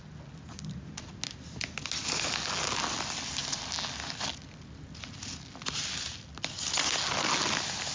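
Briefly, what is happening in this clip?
Hands kneading and squeezing a big batch of foam-bead crunch slime: the packed foam beads crackle and crunch with many sharp little clicks, in uneven bursts with short quieter pauses.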